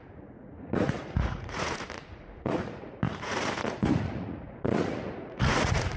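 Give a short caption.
Fireworks display.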